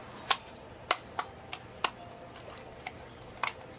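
Irregular sharp plastic clicks and knocks, about nine in four seconds, from the battery compartment of an Eheim Everyday automatic fish feeder as its AA batteries and battery door are fitted by hand.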